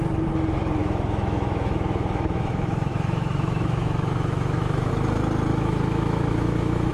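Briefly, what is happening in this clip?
Trailmaster Hurricane 200X minibike's single-cylinder engine running under way. It holds a steady note.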